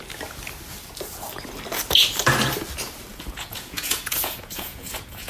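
Bottle calf nursing from a milk bottle: soft sucking and slurping with scattered small clicks, and a sharp knock about two seconds in, the loudest sound, followed by a short noisy rustle.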